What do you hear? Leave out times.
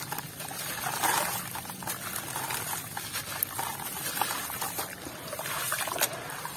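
Wet block of sand and fine gravel being squeezed and crumbled by hand, grit and clumps trickling and splashing into shallow water in a plastic tub, in uneven gritty surges.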